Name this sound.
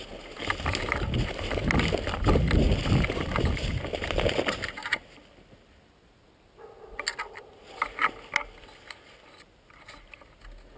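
handling noise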